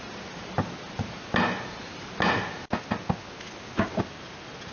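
Light clicks and taps of hard steel pincers being handled on a work surface, about eight in all. The two loudest, about one and a half and two and a half seconds in, ring briefly like struck metal.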